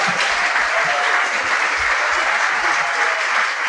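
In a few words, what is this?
audience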